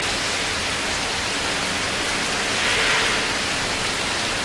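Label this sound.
rain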